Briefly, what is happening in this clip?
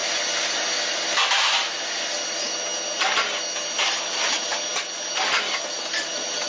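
Sheet-metal shop at a press brake: a steady machine hum with irregular scrapes and light metallic knocks as sheet metal is handled.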